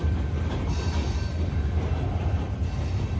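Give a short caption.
Freight train of empty gondola cars rolling through a grade crossing: a steady deep rumble with irregular clacks of the wheels.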